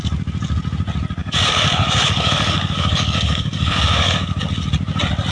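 Granular urea fertilizer pouring between plastic and woven sacks: a hissing rush of granules with sack rustling for about three seconds, starting about one and a half seconds in. A tractor engine idles underneath.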